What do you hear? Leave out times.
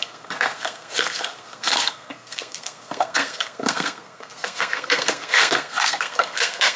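Cardboard product box being handled and opened.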